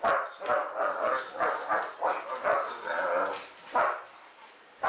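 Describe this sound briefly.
Irish wolfhounds barking while they wrestle in play.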